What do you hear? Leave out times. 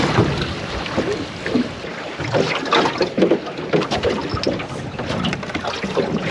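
Small aluminium boat drifting at sea: water slapping against the hull, with irregular knocks and wind on the microphone.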